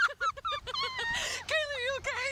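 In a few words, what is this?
screaming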